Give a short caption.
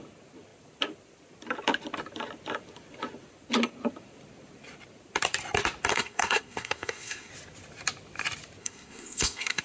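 Lip balm packaging being unwrapped by hand: packaging tearing and crinkling, with sharp clicks and handling noise.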